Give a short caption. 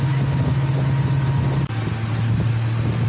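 Motorboat engine running steadily, a low hum with some wind on the microphone.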